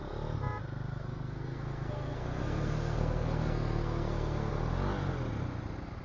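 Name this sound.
motorcycle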